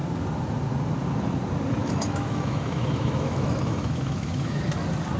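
Steady low rumble of motor traffic, with a couple of light clicks about one and a half and four and a half seconds in.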